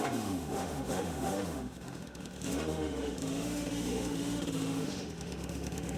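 Drag-racing motorcycle engine at the starting line, revved up and down in several quick blips, then brought up and held at a steady high rev for about two seconds before settling to a lower steady speed.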